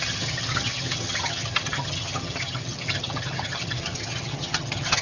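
Flour-and-water-battered potato masala roll frying in hot oil in a pan, sizzling with a steady hiss and many small crackles and pops just after it is lowered in.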